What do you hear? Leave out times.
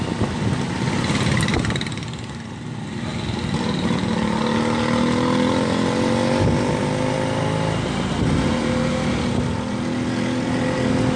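Motorcycle engine of a motorcycle-and-sidecar tricycle running underway.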